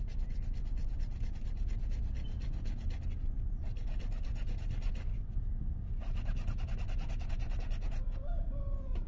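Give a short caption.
Hand-held hacksaw blade cutting through a 1.5-inch CPVC plastic pipe in fast, even strokes.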